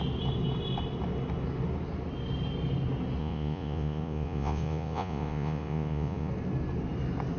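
Pet rabbit crunching dry food pellets taken from a hand, heard as a few short crisp clicks, the clearest two about four and a half seconds in, over a steady low rumble.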